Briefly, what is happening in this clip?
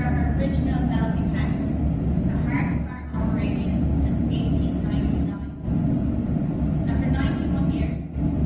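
A woman speaking over a loud, steady low rumble.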